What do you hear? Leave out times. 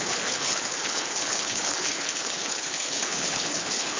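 Thunderstorm: steady heavy rain hissing throughout.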